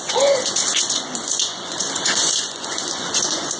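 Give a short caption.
Water from a garden hose.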